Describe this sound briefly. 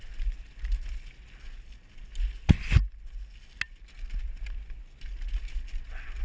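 Mountain bike clattering and rattling over a rough, rocky downhill dirt trail at speed, with a low rumble of wind on the helmet-mounted camera.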